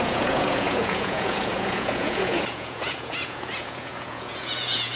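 Water splashing steadily from a small garden fountain spout, then, after a cut about halfway through, quieter outdoor garden ambience with a bird chirping in quick high calls near the end.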